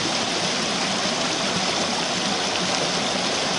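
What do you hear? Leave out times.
Shallow rocky river rushing steadily over small cascades and stones.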